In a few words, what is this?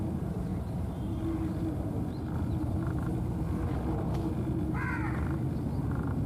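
bird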